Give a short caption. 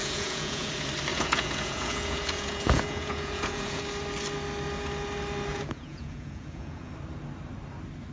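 HP LaserJet M15w laser printer printing a test page.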